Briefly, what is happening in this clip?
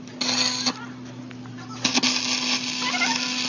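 A power tool or workshop machine motor running steadily with a constant hum and a gritty hiss.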